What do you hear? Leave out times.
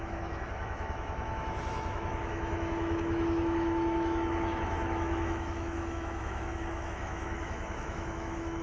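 Passenger train passing close by, a steady rumble with a droning hum.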